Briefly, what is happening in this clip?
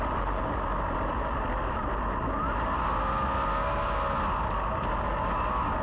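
410 sprint car's V8 engine heard from the cockpit, revs rising and falling continuously as the car is driven hard around a dirt oval.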